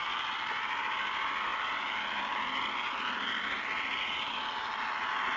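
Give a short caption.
Model train running along the track: its small electric motor and gears whine with a steady rattle of wheels on the rails, and the whine glides up and down in pitch in places.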